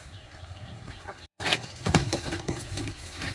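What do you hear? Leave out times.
Small birds chirping faintly in the background, with scattered sharp knocks and clicks of things being handled.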